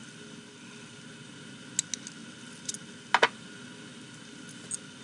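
A few faint clicks and light taps of small metal hand-plane parts being handled, over a low steady background hum; the sharpest is a quick double click near the middle.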